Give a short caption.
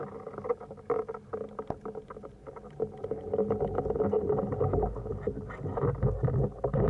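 An unidentified steady hum heard underwater, with a few overtones, over many small clicks and crackles.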